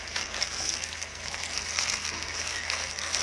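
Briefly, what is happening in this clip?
Plastic food-prep glove crinkling and crackling as the hand works crushed lemongrass stalks into a raw chicken's cavity, with scattered small clicks over a steady high-pitched hiss.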